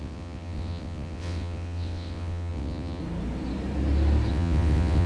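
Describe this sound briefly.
A motor vehicle passing by.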